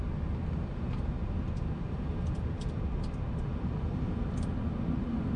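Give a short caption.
Steady hum and air rush inside a Boeing 737-800 cockpit on the ground.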